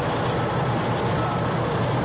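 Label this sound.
backup alarm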